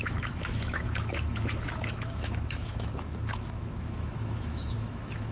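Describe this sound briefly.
Bull Terrier lapping water from a stainless steel bowl: quick, irregular wet clicks and slaps of the tongue.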